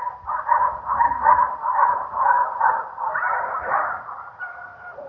Soundscapes > Urban
a flock of feral dogs howling. recorded on a shitphone so a lot of noise cancellation and eqing added, segments with people yelling outside for no reason and me creating noise by moving the smartphone against crap removed, + a bit of reverb. recommended to season with even more reverb for taste
night, dogs, field-recording, ambience